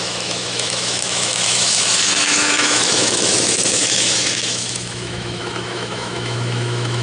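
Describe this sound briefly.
Bachmann GP38-2 model diesel locomotive running on sectional track: its electric motor whirs and its wheels rattle on the rails.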